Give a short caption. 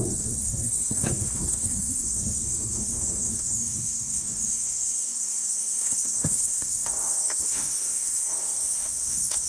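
Steady high-pitched buzzing of cicadas in summer woodland, with irregular bouts of low rumbling noise on the microphone.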